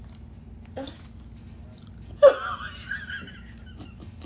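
A person's sudden strained, wheezing vocal outburst about two and a half seconds in, lasting about a second and a half, muffled behind a hand over the mouth: a reaction to a bad-tasting snack in the mouth.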